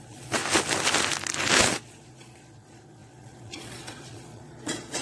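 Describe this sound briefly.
A ceramic bowl being handled on a tiled floor: a run of sharp clinks and knocks.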